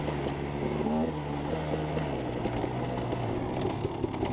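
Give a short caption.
On-board sound of a KTM off-road dirt bike's engine, revving up and down over and over as the throttle is worked along a trail.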